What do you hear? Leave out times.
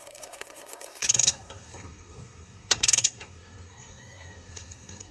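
Socket wrench working a bolt on a steering column.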